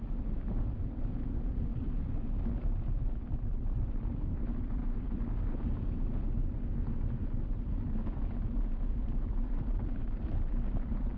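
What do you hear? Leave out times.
Loud, steady wind rush over the microphone of a camera on a mountain bike descending fast, mixed with the low rumble of knobby tyres rolling over a rough trail.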